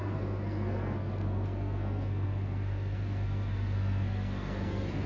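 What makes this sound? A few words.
engine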